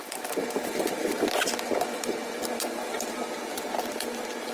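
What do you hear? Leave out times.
Plastic pry pick being worked around the seam of an HP Victus 16 laptop's plastic bottom cover, prising it open: many small scattered clicks and scrapes.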